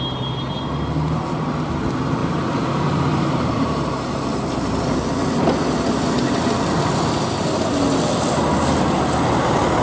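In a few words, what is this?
fire engine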